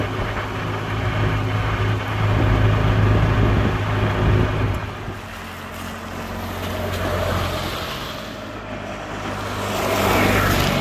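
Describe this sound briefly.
1992 EZGO golf cart's Robin 295cc four-stroke two-cylinder engine running steadily as the cart drives along, starting suddenly.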